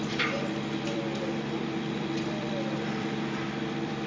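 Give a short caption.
A steady machine hum made of several held low pitches.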